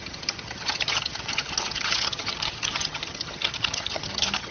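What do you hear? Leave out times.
Thin clear plastic bag crinkling in the hands as a small toy car is unwrapped from it.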